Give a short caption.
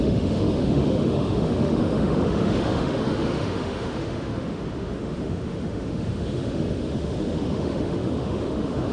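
Surf breaking and washing up a sandy beach, a continuous wash of waves that swells and eases, with wind buffeting the microphone.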